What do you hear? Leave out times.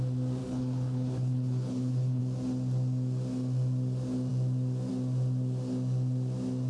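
A propeller aircraft's engines and propellers running at high power, heard inside the cabin during the takeoff and climb. It is a loud, steady drone with a fast, even throb.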